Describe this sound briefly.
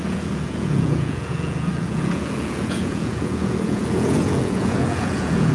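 Car engine and road noise heard from inside the cabin while driving slowly, a steady low hum that rises and falls a little.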